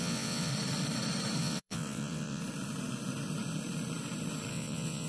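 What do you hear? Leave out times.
Gas brazing torch flame burning with a loud, steady rushing hiss as it heats a copper refrigerant pipe joint to red heat for brazing.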